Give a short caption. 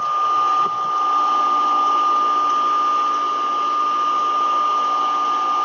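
A steady machine whine, one high tone held without change, with fainter steady tones and a light hiss beneath.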